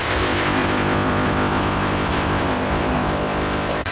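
Steady, loud rush of wind and road noise from a vehicle moving along a paved road, with no clear engine note standing out.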